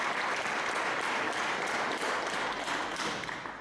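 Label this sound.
applause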